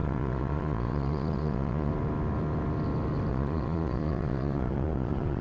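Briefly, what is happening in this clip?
Yamaha R15 V3's single-cylinder engine through an aftermarket Akrapovic-replica exhaust, running steadily at high road speed, with wind rush over it.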